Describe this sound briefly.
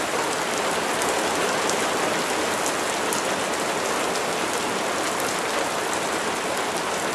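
Steady spring rain: an even hiss of many drops.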